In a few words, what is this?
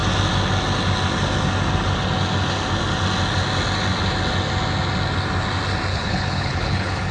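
forage harvester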